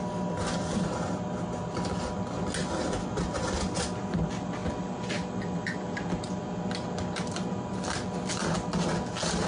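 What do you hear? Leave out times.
Hands handling a cardboard shipping box: scattered light scrapes, rustles and taps on the cardboard.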